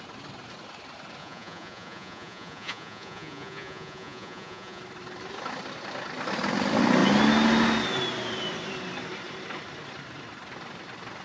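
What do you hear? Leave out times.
Heavy army truck diesel engines running steadily.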